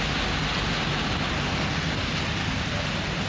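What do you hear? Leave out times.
Steady rain falling and pattering on surfaces, easing off so that its hiss slowly fades, with a couple of sharp single ticks.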